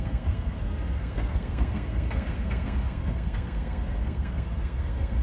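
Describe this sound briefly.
Freight train led by diesel locomotives passing.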